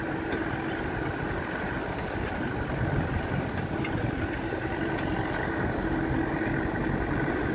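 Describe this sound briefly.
Farm tractor engine running steadily as the tractor pulls a disc plough through dry soil.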